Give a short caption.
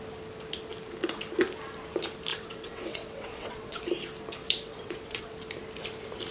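Eating by hand from steel plates of biryani: chewing, lip-smacking and fingers working the rice make many small, irregular clicks and smacks. A steady faint hum runs underneath.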